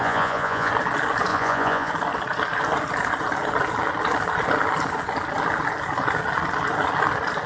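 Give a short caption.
Heavy rain pouring onto an asphalt road: a steady, dense hiss of falling drops.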